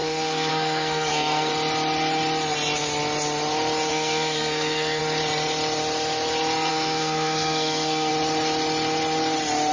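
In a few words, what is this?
brush cutter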